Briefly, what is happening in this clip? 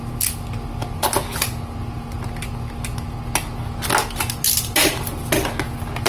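Cardboard box and plastic packaging being opened and handled.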